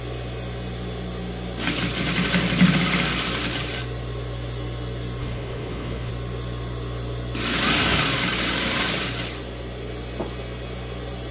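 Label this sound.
sewing machine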